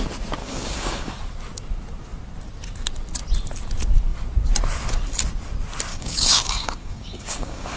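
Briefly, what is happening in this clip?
Paper wrapper being torn and peeled off an ice cream cone.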